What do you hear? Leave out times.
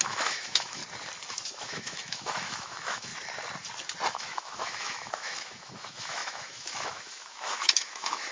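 Hikers' footsteps crunching on a rocky, gravelly trail, with irregular sharp clicks of trekking pole tips striking rock.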